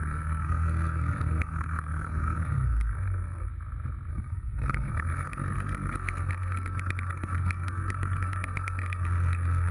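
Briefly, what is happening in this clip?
Yamaha Rhino 660's single-cylinder four-stroke engine running hard as the side-by-side drives on snow.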